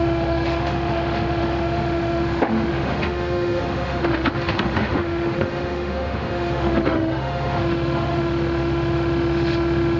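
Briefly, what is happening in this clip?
Kubota KX080-4 excavator's diesel engine and hydraulics running under load with a steady whine. The pitch sags briefly several times as the hydraulics load up while the bucket digs out a tree stump. Scattered knocks and cracks come from the bucket working the roots and soil.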